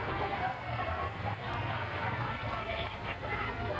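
Crowd chatter: many voices talking over each other at once, with no single clear speaker.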